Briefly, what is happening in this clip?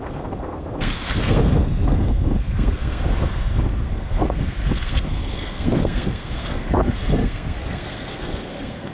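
Strong wind buffeting the microphone, rumbling and gusting.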